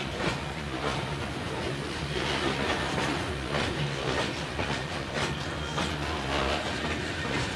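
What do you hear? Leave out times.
Loaded freight wagons rolling past at close range, their wheels clattering steadily over the rail joints.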